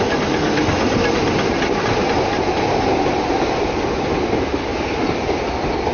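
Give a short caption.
Narrow-gauge steam train.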